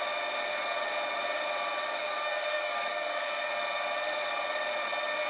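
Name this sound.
lathe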